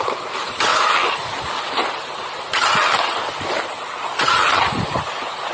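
Cross-country skis gliding in classic tracks on packed snow: a scraping swish that recurs about every two seconds with each stride, with lighter clicks and crunches between.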